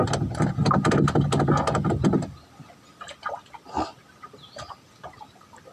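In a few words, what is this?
boat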